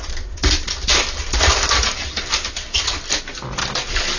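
Crinkling of a foil trading-card pack wrapper and cards being handled in gloved hands: a run of irregular crackling rustles.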